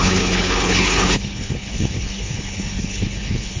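A motorized backpack mist sprayer's small engine running at a steady pitch. It cuts off abruptly about one and a half seconds in, leaving a quieter, uneven low rumble.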